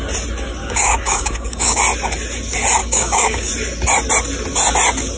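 Pencil scratching on notebook paper in short, faint drawing strokes, roughly two a second.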